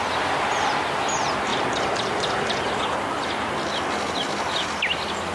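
Small birds chirping, a quick run of short falling notes with one louder chirp about four and a half seconds in, over a steady background hiss.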